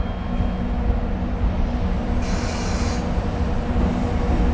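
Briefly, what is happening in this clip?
Two EF64 electric locomotives coupled together, hauling a freight train, approach and pass close by. A steady hum sits over a low rumble of wheels on rail that grows louder throughout.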